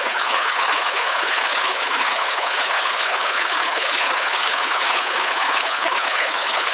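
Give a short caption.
Small woodland waterfall splashing steadily down a stream: an even, hissy rush of falling water with little low rumble.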